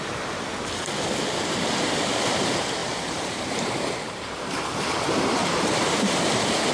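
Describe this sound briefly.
Small Gulf of Mexico waves washing up on a sandy beach.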